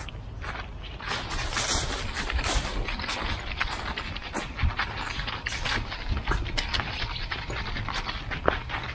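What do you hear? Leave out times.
Dry fallen leaves rustling and crackling under a dog's paws as it walks, close to the microphone.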